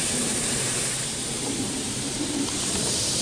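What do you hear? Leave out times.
Belanger Kondor KL2 car wash's spray arm hissing water and foam against the car, heard from inside the cabin, with a steady low hum underneath.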